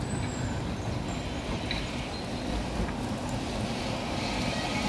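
Steady low rumble of a moving vehicle, with a faint high whine setting in near the end.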